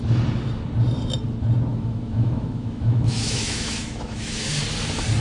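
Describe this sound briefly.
Steel trowel scraping and smoothing sealing adhesive over a waterproofing membrane corner piece. There are light scrapes early on.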